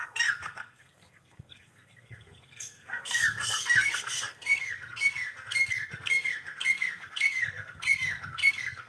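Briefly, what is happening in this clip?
Francolin (teetar) chicks calling in grass.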